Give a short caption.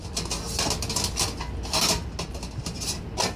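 Thin stainless-steel panels of an EcoQue (Pyromid) folding charcoal grill clinking and scraping as its pyramid-shaped firebox is unfolded by hand.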